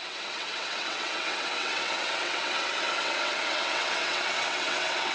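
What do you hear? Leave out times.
DeWALT cordless drill spinning a lawnmower blade on a dynamic balancing rig.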